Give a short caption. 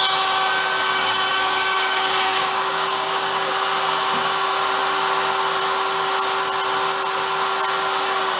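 Table-mounted wood router running at a steady high speed while dado cuts are pushed across the bit.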